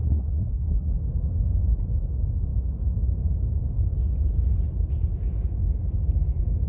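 Wind rumbling on the microphone: a steady but uneven low rumble with no clear pitch.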